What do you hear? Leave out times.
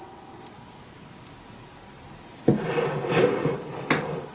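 Brief rustling, scraping handling noise.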